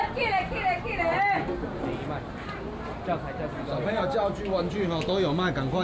Sec., Minsheng Rd., Banqiao Dist., New Taipei City - Traditional markets